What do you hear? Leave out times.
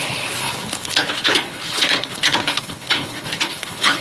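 A portable butane gas heater being handled and readied to run.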